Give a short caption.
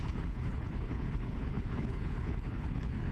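A passenger train running at speed, heard from inside the carriage: a steady low rumble of wheels on track, with a few sharp clicks.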